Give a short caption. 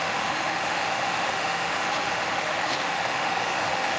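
Bandit wood chipper running at a steady speed with no wood going through: its engine and spinning cutter make a continuous mechanical hum.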